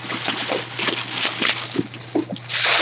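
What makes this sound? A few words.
shrink wrap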